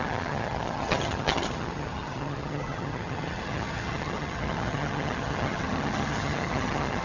Soundscapes > Urban
sounds of a slightly busy London neighborhood. Unprocessed sound, captured with a Zoom H6